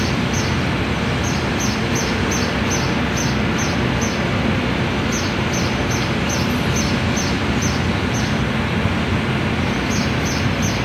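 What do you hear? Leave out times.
Steady outdoor rumble of city and rail-yard noise.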